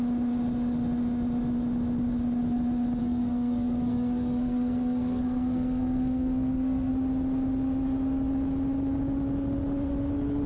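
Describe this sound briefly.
Kawasaki ZX-25R's inline-four engine with a Yoshimura R-11 exhaust, cruising steadily in sixth gear under wind rush.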